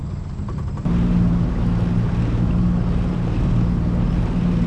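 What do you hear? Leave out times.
Small aluminium boat's outboard motor running steadily at low cruising speed, a constant low hum.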